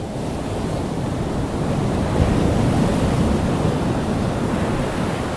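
Small sea waves breaking on a beach and washing up the shore; the surf swells to a peak about halfway through and then eases off.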